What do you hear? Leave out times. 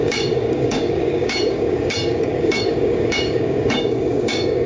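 Ball-peen hammer forging hot steel on a railroad-rail anvil.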